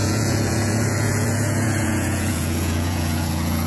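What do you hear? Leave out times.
Toyota Land Cruiser engine running steadily at low revs under load as the 4x4 crawls up a loose sandy, rocky slope.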